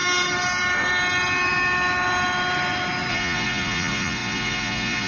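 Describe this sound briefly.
5-axis CNC router spindle cutting hardwood.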